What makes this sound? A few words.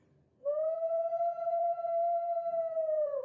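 conch shell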